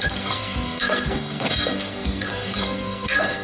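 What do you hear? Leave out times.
Diced potatoes sizzling steadily as they fry in oil in an aluminium pot.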